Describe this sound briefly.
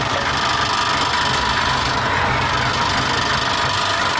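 Small electric concrete mixer running, its drum turning with wet mortar inside: a steady gritty churning over a motor hum and whine.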